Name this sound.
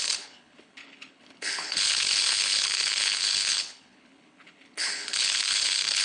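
MIG welder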